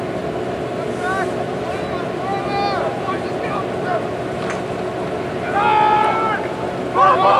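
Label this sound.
noise and voices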